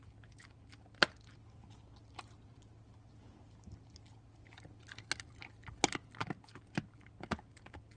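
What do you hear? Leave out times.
Pit bull gnawing on a beef bone: irregular crunches and sharp cracks of teeth on bone.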